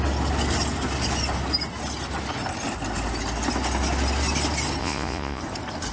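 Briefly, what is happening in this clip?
Heavy diesel earthmoving machinery running, its low engine drone swelling and dropping as the load changes, with frequent metallic clanks and rattles.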